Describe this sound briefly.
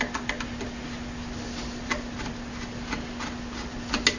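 Screwdriver turning the screws of an electric motor's junction box cover: scattered small clicks and scrapes of the blade in the screw heads.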